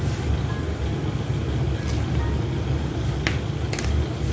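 Steady low background rumble, with a couple of faint light taps near the end as grated coconut is spooned into a steel mixer jar.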